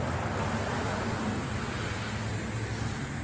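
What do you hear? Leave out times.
Outdoor ambience of insects, crickets by their sound, chirring steadily and high-pitched, over a low steady hum.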